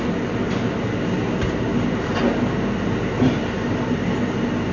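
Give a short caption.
Red Indian Railways LHB passenger coaches rolling past close by: a steady rumble of wheels on the rails, broken by a handful of short sharp clanks.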